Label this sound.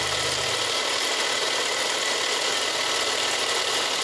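milling machine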